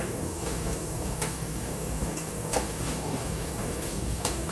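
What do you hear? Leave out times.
Handling noise from a phone camera being moved about: light scattered clicks and taps.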